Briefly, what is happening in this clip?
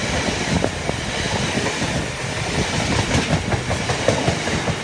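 Freight train of bogie hopper wagons rolling past close by, the wheels clattering over the rail joints in a rapid, uneven rhythm.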